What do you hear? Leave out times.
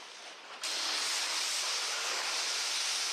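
Rushing water and wind buffeting the microphone from a boat under way at speed.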